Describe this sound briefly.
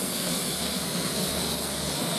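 Railhead treatment train topped and tailed by Class 69 diesel locomotives running through the station.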